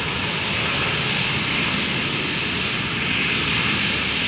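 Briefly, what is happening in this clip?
AV-8B Harrier's Rolls-Royce Pegasus turbofan running at hover power as the jet comes down to land vertically: a steady, loud jet noise with a strong high hiss, swelling slightly now and then.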